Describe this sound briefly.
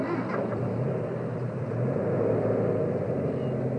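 Motor vehicle engines running with a steady low rumble, as in a traffic jam of tour vehicles.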